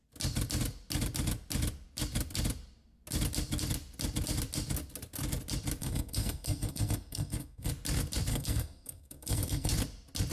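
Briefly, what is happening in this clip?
Manual typewriter keys clacking in rapid runs of strikes, broken by short pauses.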